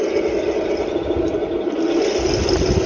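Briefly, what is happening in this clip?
Henglong King Tiger radio-controlled model tank driving on concrete.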